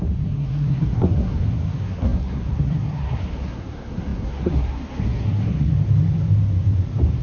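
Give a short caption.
Log flume ride boat travelling along its water channel.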